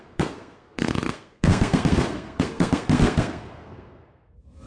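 Aerial fireworks going off: a string of sharp bangs with crackling tails, densest in the second and third seconds, then fading away. A rising whoosh comes in near the end.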